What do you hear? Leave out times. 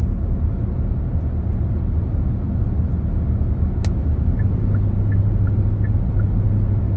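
Car travelling along a highway: a steady low rumble of engine and road noise, with no change in pace.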